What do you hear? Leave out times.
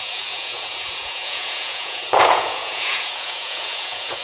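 Red smoke grenade hissing steadily as it pours out smoke.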